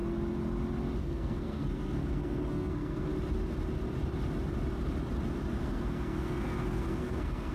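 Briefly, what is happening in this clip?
Car engine and road noise heard from inside the cabin at track speed, the engine's pitch climbing and falling as the car accelerates and slows.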